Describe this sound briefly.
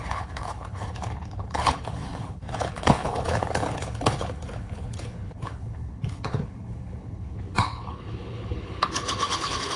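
Kitchen handling sounds of ingredients going into a slow cooker: repeated clicks, knocks and clatter of containers and packets, with rustling.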